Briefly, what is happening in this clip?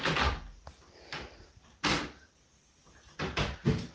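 Clicks and knocks of hands handling the TV's plastic and metal parts.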